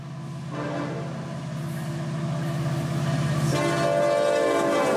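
Florida East Coast Railway freight locomotive approaching and sounding its horn: a short blast about a second in, then a loud long blast near the end, over the locomotive's steady low rumble, growing louder as the train nears.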